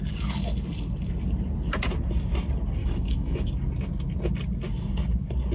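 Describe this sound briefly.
A person biting into and chewing a crispy breaded plant-based fried chicken nugget.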